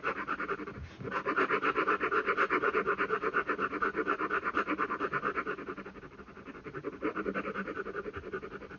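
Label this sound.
pencil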